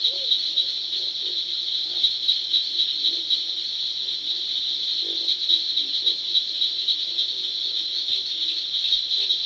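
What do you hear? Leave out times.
Night chorus of swamp frogs and insects: a dense, steady, high-pitched pulsing trill.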